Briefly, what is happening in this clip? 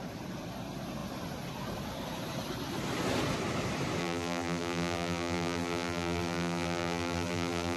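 A rain-swollen, muddy stream rushing and churning over rocky rapids.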